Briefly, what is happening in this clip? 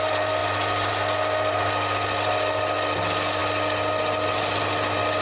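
7x14 mini lathe running, with a steady whine from its motor and gear drive over a low mains hum.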